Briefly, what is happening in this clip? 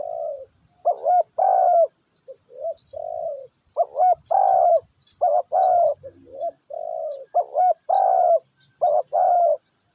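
Spotted doves cooing: repeated short coo notes in quick clusters, nearly continuous.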